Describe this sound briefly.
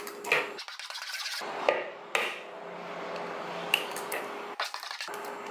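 An egg being cracked over a plastic mixing bowl of cake batter: several sharp taps and clicks of eggshell and a metal spoon against the bowl.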